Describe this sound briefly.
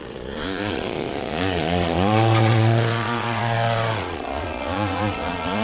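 Small propeller engines of radio-controlled model airplanes running, their pitch gliding up and down with throttle and passes.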